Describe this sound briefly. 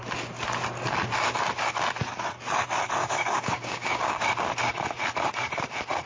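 Rough grinding surface of a homemade hand tool scraped rapidly back and forth against a surface, a dense run of scraping strokes broken by a few short pauses. A low steady hum lies underneath.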